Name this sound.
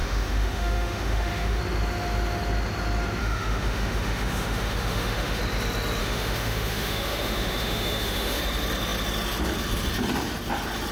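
front-end loader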